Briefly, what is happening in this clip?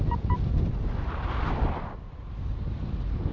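Paragliding variometer beeping in runs of short tones whose pitch rises and falls in arcs, the sound it makes when the glider is climbing in lift. Underneath is a constant rumble of wind buffeting the microphone.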